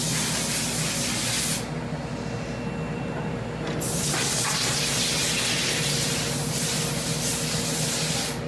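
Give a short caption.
Zahoransky ET120 brush drilling and filling machine running: a steady mechanical hum under a loud hiss.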